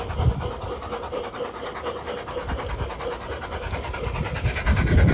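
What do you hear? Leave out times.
G scale model train running along garden track.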